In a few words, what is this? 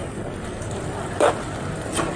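frying food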